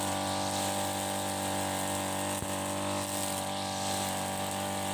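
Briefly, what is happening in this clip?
Backpack brush cutter's Mitsubishi TB43 two-stroke engine running at high speed while it cuts grass.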